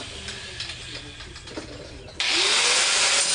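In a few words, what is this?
grinder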